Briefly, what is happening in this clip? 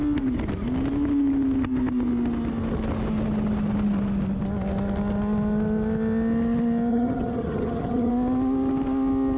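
Sport motorcycle engine on a track lap, heard from a camera on the bike.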